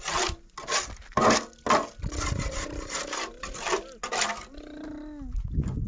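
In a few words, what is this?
shovel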